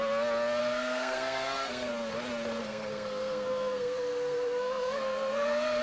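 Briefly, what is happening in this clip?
Minardi Formula One car's V10 engine heard onboard at racing speed, its pitch climbing through the gears in quick upshifts.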